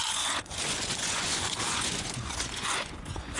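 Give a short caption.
A mouthful of dry cornflakes being crunched and chewed close to the microphone.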